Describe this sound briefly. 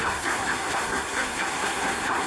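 LMS Royal Scot class 4-6-0 steam locomotive 46100 working a passenger train, its three-cylinder exhaust beating in a quick, steady rhythm with a hiss of steam.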